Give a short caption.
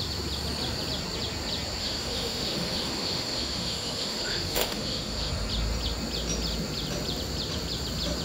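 Insects chirring steadily in a high-pitched, evenly pulsing drone.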